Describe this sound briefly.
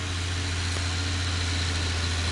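Massey Ferguson 399's six-cylinder Perkins diesel running steadily under load as the tractor pulls a two-furrow plough. The engine note jumps abruptly to a new pitch a few times.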